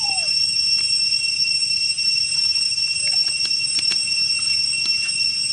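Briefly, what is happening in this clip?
A steady, high-pitched insect chorus drones without a break.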